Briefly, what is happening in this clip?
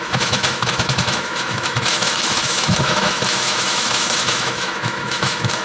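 A soapy sponge scrubbing a stainless steel sink: irregular rubbing and scraping strokes with the crackle of suds.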